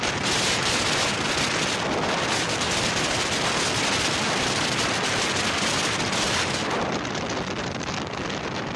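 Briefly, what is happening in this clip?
Steady, loud rush of wind and road noise from a moving vehicle, with air buffeting the phone's microphone.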